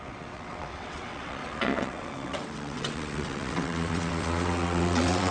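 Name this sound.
wheelchair ramp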